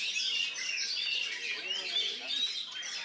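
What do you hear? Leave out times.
Many caged Oriental magpie-robins (kacer) singing at once in a dense, unbroken chorus of rapid high chirps and whistles.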